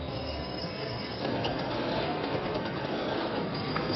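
Busy street ambience: a steady wash of traffic and crowd noise, with a thin high whine near the start and again near the end.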